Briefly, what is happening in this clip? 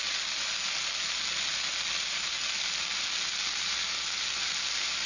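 Chicken strips with sliced green bell pepper and red onion sizzling steadily in oil in a hot frying pan, with tongs moving them now and then.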